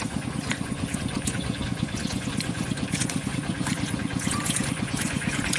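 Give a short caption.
An engine running steadily at an even idle, with scattered wet slaps and squelches of hands working mud and water.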